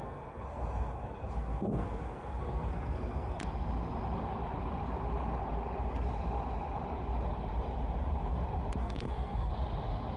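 Busy city street noise: a steady rumble of passing road traffic, with a few sharp clicks and knocks scattered through it.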